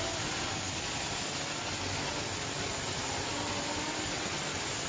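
Competition pulling tractor's engine running flat out: a loud, steady rush of noise with a strong high hiss.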